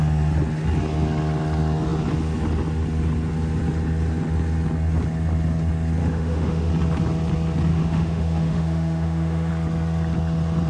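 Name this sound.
boat engine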